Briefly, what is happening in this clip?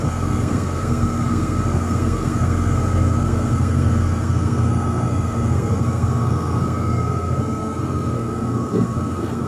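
Outdoor air-conditioner condenser unit running.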